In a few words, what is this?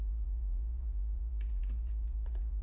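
computer keyboard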